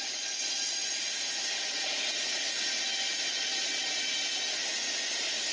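Sawmill edger running as a board feeds through it: a loud, steady machine noise with a few faint, steady high whines.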